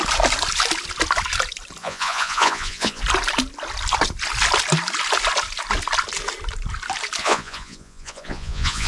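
Water splashing and trickling in irregular bursts, with a short lull about seven and a half seconds in.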